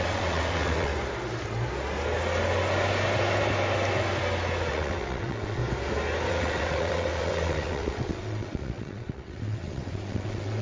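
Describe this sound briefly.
UAZ Bukhanka 4x4 van's engine pulling through deep meltwater and mud, its revs rising and falling several times as the driver works the throttle.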